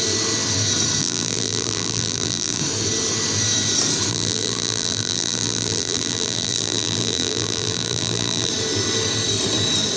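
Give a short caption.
Teching miniature metal four-cylinder engine model running on its small electric drive motor: a steady high whine with the rapid ratcheting clatter of the timing chain, gears and valve train.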